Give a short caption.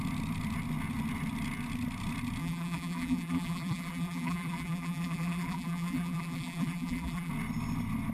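Naturally aspirated small-block Chevy V8 of a sand drag jeep running loud, heard from a camera mounted on the car.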